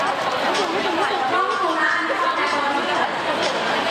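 Continuous speech with chatter from the people around.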